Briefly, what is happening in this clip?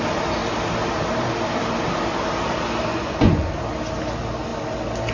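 Steady hum of an electric pet drying cage's fans.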